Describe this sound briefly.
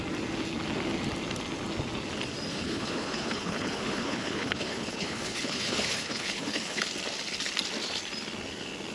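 Mountain bike rolling along a trail.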